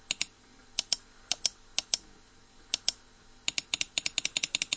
computer mouse clicking
office, mouse, clicking